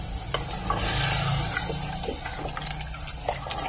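Wooden spatula stirring a watery pea curry in an open pressure cooker pot: scattered light scrapes and taps against the pot over a faint steady hiss of the simmering liquid.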